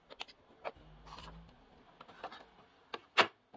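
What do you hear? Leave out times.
Scattered plastic clicks and taps from ink bottles and the flip-up fill-port caps of a Brother MFC-T4500DW ink tank printer being handled during refilling.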